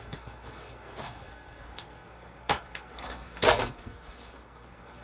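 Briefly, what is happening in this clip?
Cardboard shipping box being torn open by hand: short tearing and crackling bursts of cardboard and packing tape.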